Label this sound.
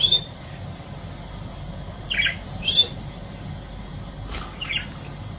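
budgie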